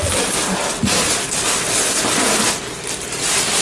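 Packaging being handled and pulled apart, rustling and scraping in a string of short bursts.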